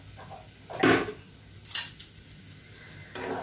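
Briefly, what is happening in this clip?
Metal kitchen utensils clinking.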